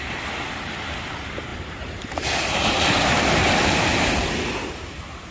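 Small ocean waves breaking and washing up a sandy beach, with steady surf hiss. About halfway through, one louder wash of foam surges in and fades over the next couple of seconds.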